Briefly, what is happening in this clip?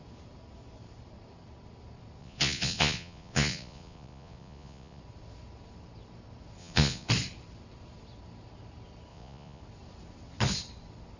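Boxing gloves punching a hanging rubber truck tyre in combinations.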